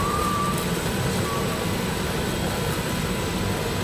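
Steady mechanical hum of a stretch-wrapping machine's turntable rotating a load while stretch film feeds onto it, with a faint short high tone in the first second.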